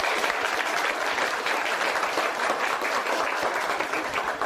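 An audience applauding: many people clapping in a dense, steady mass of claps.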